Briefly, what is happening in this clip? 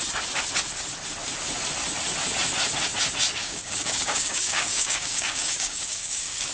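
Compressed air hissing from an air-hose nozzle blown into a dog's coat to loosen shed fur. The rush flickers and rises and falls unevenly as the nozzle moves through the fur.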